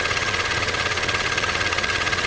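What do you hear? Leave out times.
Steady, unchanging machine hum with an even hiss, with no events or changes.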